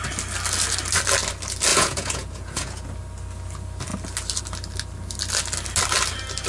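Foil trading-card pack wrappers being torn open and crinkled by hand, in crackly bursts about a second in and again near the end.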